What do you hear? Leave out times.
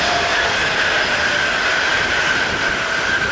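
DSB intercity multiple-unit train passing at speed.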